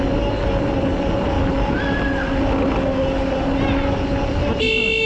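Quad bike running at a steady speed with a constant hum, wind rumbling on the microphone. Near the end comes a short high-pitched beep lasting about half a second.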